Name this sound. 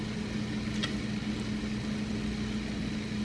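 hum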